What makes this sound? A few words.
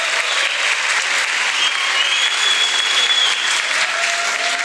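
applause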